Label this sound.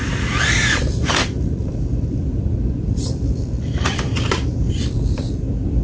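RC car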